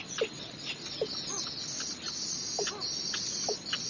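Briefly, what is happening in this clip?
Insects buzz in one steady high-pitched drone throughout.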